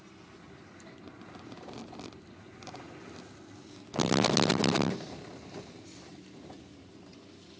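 Four-seat POMA gondola passing over a support tower: the cabin's grip and haul rope run across the tower's sheave rollers with a loud, rapid clatter lasting about a second, a little past halfway through. A steady low hum from the moving cabin and rope runs beneath it.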